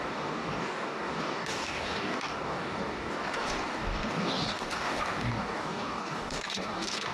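Steady rush of river current flowing around a wading angler. A few short splashes come about four and a half seconds in and again near the end, as a hooked trout is brought to a landing net.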